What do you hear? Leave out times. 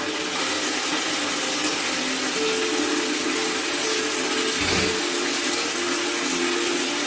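A steady rushing hiss, like running water.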